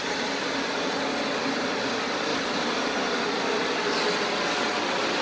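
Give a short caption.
Rail grinding train passing slowly, its grinding stones on the rails making a steady rushing noise.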